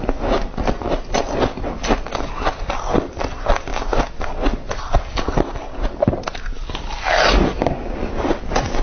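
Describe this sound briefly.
Crunching and chewing of soft foam ice: a quick, irregular run of crisp crunches as mouthfuls of the frozen ice are bitten off and chewed.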